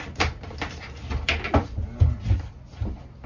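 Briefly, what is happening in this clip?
Snips cutting away a fiber optic cable's outer plastic and metal sheathing, with the cable and tool knocking on a work table.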